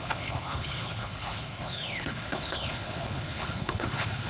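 Macaque calls: two short, high squeals that fall steeply in pitch about two seconds in, among several sharp clicks and a steady low rumble.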